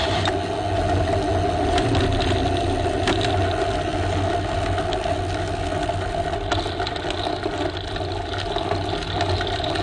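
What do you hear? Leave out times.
A steady motor hum at an even pitch, with a low rumble beneath it.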